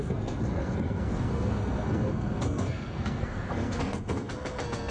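Mine-train roller coaster car rumbling along its track as it climbs, with wind buffeting the microphone. Sharp clacks from the track come now and then, with a quick run of them in the second half, and riders' voices are faintly heard.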